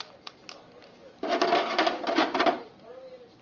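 A few light clicks and taps of plastic wrestling action figures being handled in a toy ring. About one and a half seconds in, a voice sounds for over a second without clear words.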